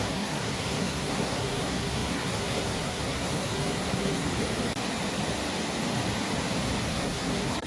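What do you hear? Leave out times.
Brandywine Falls, a 60-foot waterfall, rushing: a steady, even sound of falling water.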